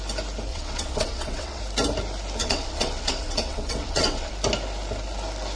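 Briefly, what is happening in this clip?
A spatula stirring sliced onions and ginger-garlic paste as they fry in a steel pressure cooker.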